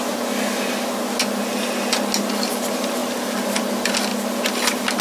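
An eighth-inch hex key turning in the steel clamp screw of a rifle's Picatinny rail mount to loosen it: faint, irregular small metal clicks and ticks, coming more often near the end.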